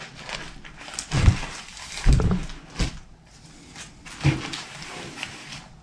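A stack of comic books being set down on a cardboard box and squared up by hand: a few soft thumps amid rustling and sliding.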